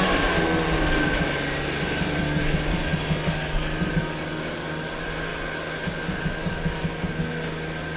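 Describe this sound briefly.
Leaf blower running steadily outside the window: a continuous engine drone with a high, steady whine.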